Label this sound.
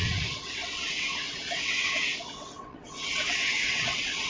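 hiss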